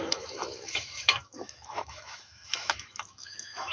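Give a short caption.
Scattered clicks, knocks and rustles of hands working a garden tap and its plastic pipe fitting, with a few short high squeaks.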